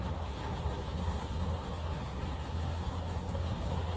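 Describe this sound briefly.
Kubota DC-60 rice combine harvester running as it cuts and threshes: a steady engine and machinery drone with a deep, even hum underneath.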